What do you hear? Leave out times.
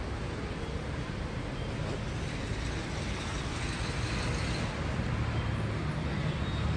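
Street traffic noise: a steady din of road vehicles.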